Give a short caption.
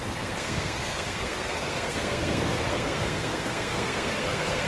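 Rain falling steadily, an even hiss with no letup.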